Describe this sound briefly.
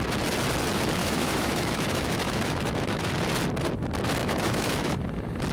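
Golfstream (Parsun) T8 BM 8 hp two-stroke outboard motor running steadily at speed, pushing the boat.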